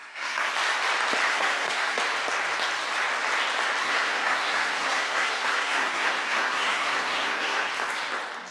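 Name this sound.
audience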